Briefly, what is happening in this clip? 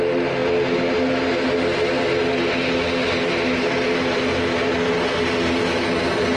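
An ATR 72-600's twin Pratt & Whitney PW127 turboprop engines and propellers running while the aircraft taxis.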